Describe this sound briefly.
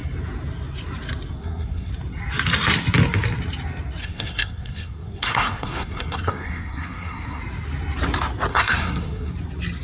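White 3D-printed plastic mold pieces being rubbed and sanded on a sheet of sandpaper.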